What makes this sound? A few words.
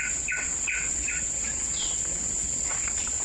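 bird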